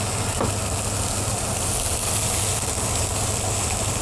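Halibut fillets sizzling in oil in a frying pan and a cast grill pan, a steady hiss. A single short knock about half a second in.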